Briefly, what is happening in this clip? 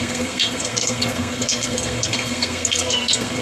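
Wheat-flour gulab jamun dough balls deep-frying in hot oil in an aluminium kadai: a steady sizzle.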